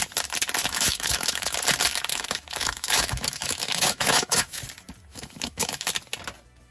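Crinkly plastic wrapper of a trading card pack being torn and peeled open by hand: a dense crackling and crinkling that dies down shortly before the end.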